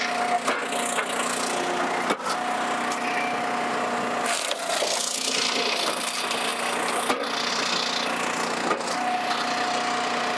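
Hydraulic log splitter forcing a northern red oak round through a 7-way box wedge. The wood cracks and splinters repeatedly over the steady running of the machine, with a whine that comes and goes.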